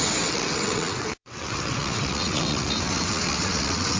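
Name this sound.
traffic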